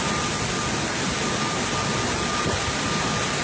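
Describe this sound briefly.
Typhoon rain and wind, a dense steady hiss of heavy wind-driven rain.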